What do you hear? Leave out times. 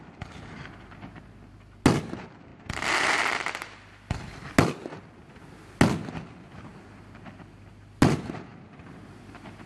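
Fireworks display.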